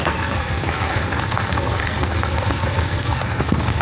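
Small potatoes in a saucepan of soy sauce, sugar and water at a full boil: a steady bubbling with faint scattered pops.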